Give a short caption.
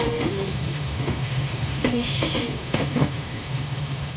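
Battered pieces frying in shallow oil in a nonstick pan, sizzling steadily with a few sharp clicks and pops, over a steady low hum.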